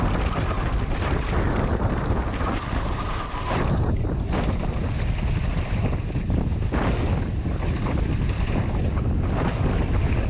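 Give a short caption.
Wind rushing over the microphone at speed during a downhill mountain bike run, with the tyres rumbling over the dirt trail and the bike rattling over bumps.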